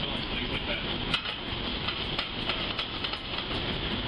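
Ground pork filling sizzling in a sauté pan on a commercial gas range, with metal clanks from the pan and utensil, over a loud steady kitchen roar. A sharper knock comes about one and a half seconds in.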